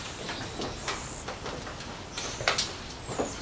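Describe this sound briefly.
Irregular footsteps and light knocks on wooden floorboards, with a few short, high bird chirps in the background.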